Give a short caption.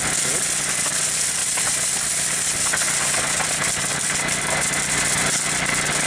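Fully involved room fire in a burn cell crackling and popping over a steady rush of flame, as the compartment burns toward flashover. A steady engine hum runs underneath.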